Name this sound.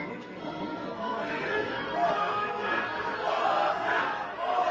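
crowd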